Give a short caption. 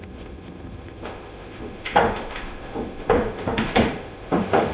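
A series of short knocks and thumps in a small room.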